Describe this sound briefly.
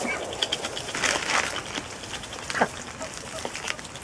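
Domestic ducks dabbling and moving about in straw bedding: scattered clicks and rustles from bills and feet in the straw, with a few short quacks.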